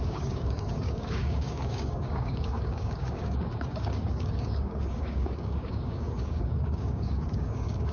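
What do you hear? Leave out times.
Several guinea pigs crunching dry pellets, a stream of small crisp chewing clicks over a low background rumble.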